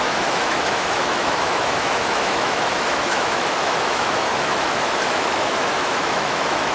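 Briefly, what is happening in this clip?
Steady rain falling on a roof, heard from inside the attic under it: an even patter-hiss with no single drops standing out.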